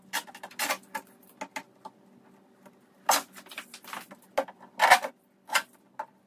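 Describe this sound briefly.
Hands unpacking a new Princess air fryer oven: irregular clicks, rustles and scrapes of plastic and packaging as it is worked open.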